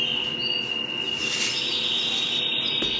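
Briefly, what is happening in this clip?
A canary singing in the background.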